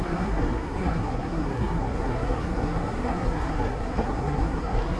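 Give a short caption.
Kawasaki Z400's parallel-twin engine running at a steady cruise under a constant rush of wind. Its pitch drifts slowly up and settles a couple of times.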